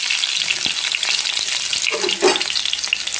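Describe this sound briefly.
Green chillies and cumin seeds sizzling and crackling in hot oil in an iron kadhai.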